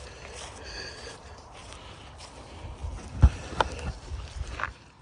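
Footsteps and rustling handling noise on a phone microphone, over a low rumble, with a sharp knock about three and a half seconds in and a lighter one just after.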